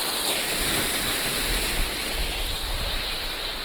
Beigan Township, Taiwan - In the small marina
Birds singing, Sound of the waves, In the small marina